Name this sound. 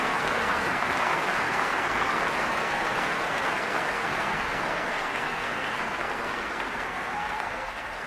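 applause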